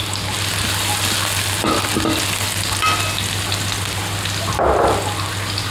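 Minced garlic sizzling in hot oil in a pan as it is stirred, with a utensil knocking against the pan a few times with a short metallic ring, and a louder stroke about four and a half seconds in.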